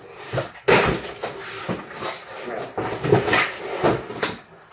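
A cardboard box and its packing being handled and pulled open by hand: irregular knocks, scrapes and rustles, with one sharp knock about a second in.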